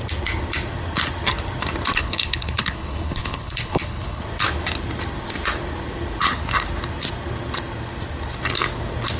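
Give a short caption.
Hook pick and tension wrench working the pins inside a Schlage deadbolt cylinder.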